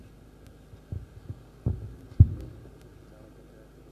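Handheld microphone being handled, giving a few short low thumps, the loudest about two and a half seconds in, over a faint steady hum.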